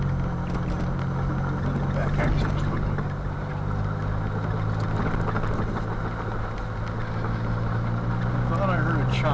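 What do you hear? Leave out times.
A car's engine running at a steady cruise with a low, steady drone, mixed with tyre noise on a gravel road, heard from inside the cabin while driving.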